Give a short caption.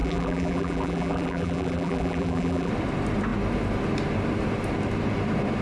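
Steady background hiss and hum, with a few faint rustles and ticks as thin warqa pastry sheets are folded by hand around filling.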